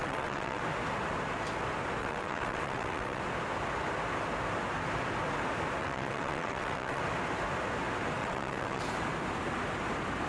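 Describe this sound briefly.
Steady cabin noise of an Airbus A320-232 airliner in flight: the constant rush of airflow and its IAE V2500 engines.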